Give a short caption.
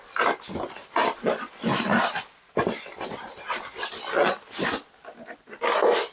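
Cardboard box flaps and a polystyrene foam packing insert being handled, giving faint, irregular rustling and scraping.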